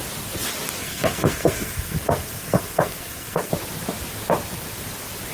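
A quiet run of about ten soft taps and scuffs over a few seconds from a Maine Coon batting and kicking at a furry catnip toy on bedding.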